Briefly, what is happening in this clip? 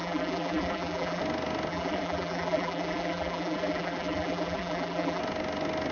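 Film projector running: a steady mechanical whir with a constant high hum, unchanging throughout.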